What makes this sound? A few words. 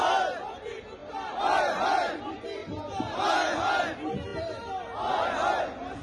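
crowd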